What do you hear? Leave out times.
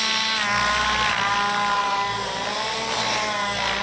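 Miniature Aircraft Whiplash gas RC helicopter in flight: its two-stroke petrol engine runs at high speed with a steady buzzing note.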